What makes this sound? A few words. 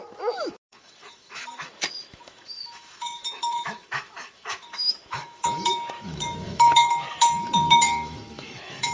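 dog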